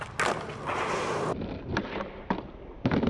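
Skateboard pops and landings on asphalt: several sharp wooden clacks of the tail and trucks hitting the ground, the loudest pair about three seconds in, with the hard rush of the wheels rolling between them.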